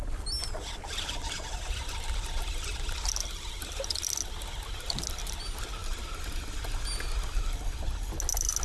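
Steady low rumble of wind and choppy water around a boat, with seabirds giving short, high calls now and then overhead, and a few brief hissing bursts.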